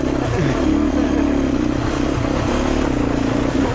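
Motorcycle engine running and revving up and down under load as the bike fords a stream, over a steady rushing noise.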